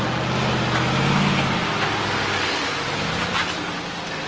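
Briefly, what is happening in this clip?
Jeep engines running at crawling speed over rock, their note rising and falling gently with the throttle, with tyre and rock noise and a few light clicks.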